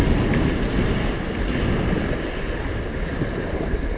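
Wind buffeting the microphone of a kitesurfer's action camera, a steady low rumble, with sea water washing around.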